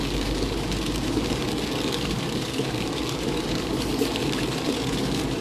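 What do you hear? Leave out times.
Car driving in heavy rain, heard from inside the cabin: steady engine and wet-tyre road noise with rain beating on the windshield.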